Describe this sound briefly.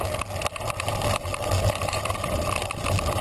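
Wind rushing over the camera microphone and mountain bike tyres rolling over a dirt trail at speed: a loud, steady rumble with small knocks and rattles from the bike over the bumps.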